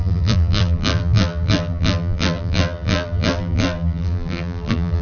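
About a dozen quick, sharp metal-on-metal taps, roughly three a second, then a few lighter ones: a hammer knocking on a 13/16 wrench to break loose the stuck propane line fitting on an RV fridge.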